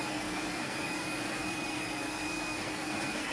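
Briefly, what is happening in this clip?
Polar paper-cutting system running, a steady whirring machine hum with a low and a high steady tone, and a few light clicks.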